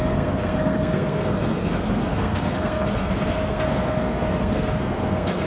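Heavy cargo-handling machinery running steadily and loudly: a dense rumble with a constant whine held above it, and a few faint light clicks.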